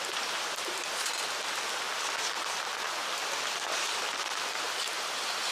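River water flowing with a steady, even rush, with a few scattered light clicks on top.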